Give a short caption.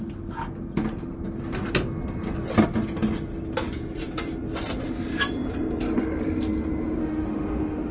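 Cordless drill/driver backing out the screws of a gas water heater's combustion chamber access cover: two short runs.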